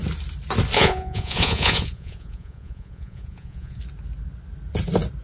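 Costume jewelry being handled: light clicks and rustles of beads and chain, with one short ringing clink about half a second in, then a near-silent pause and a few more clicks near the end.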